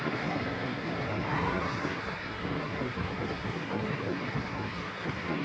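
Wind buffeting the microphone over the continuous wash of surf breaking against shoreline rocks.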